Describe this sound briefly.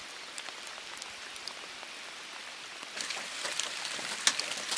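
Steady rain falling, with many sharp separate drop hits.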